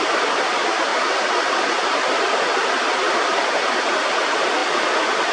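Steady rush of flowing river water, even and unbroken, with no bird calls.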